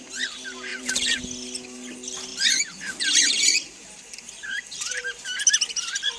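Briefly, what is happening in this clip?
Flock of budgerigars chattering.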